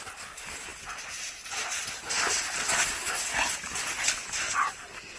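German shepherd's paws crunching through deep snow as it runs toward the camera carrying a stick, the quick crunching footfalls getting louder from about one and a half seconds in.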